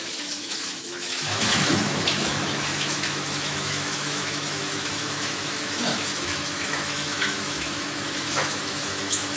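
Whirlpool bathtub's jet pump switching on about one and a half seconds in, then running with a steady motor hum under the sound of churning, bubbling water.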